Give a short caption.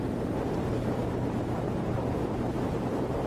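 Ski boat engine running steadily at towing speed, a low even hum under the loud rush of water spray and wind buffeting the microphone.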